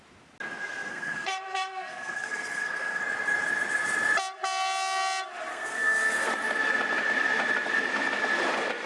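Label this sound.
train horn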